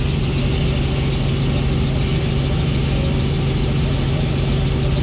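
Helicopter cabin noise: the engine and rotor give a steady low hum with a faint high whine above it, unchanging in level, heard from inside the cabin.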